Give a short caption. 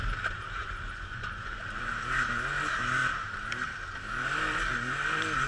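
Can-Am Maverick X3 side-by-side's three-cylinder engine running under load on a rough dirt trail, heard from inside the cabin, its revs rising and falling with the throttle over a steady high whine.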